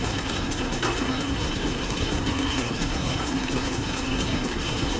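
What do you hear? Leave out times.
Solar-powered K'nex four-cylinder model engine running steadily, its plastic gears and linkages turning with a constant mechanical whir.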